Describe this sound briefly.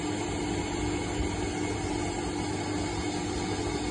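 Brake lathe running steadily while turning a brake disc: a constant motor hum with a steady tone, and a few light clicks.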